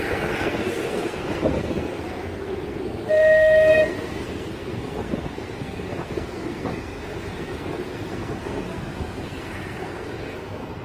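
Blackpool Boat tram running along the street with a steady rumble and wind noise, and one short blast of its horn, under a second long, about three and a half seconds in.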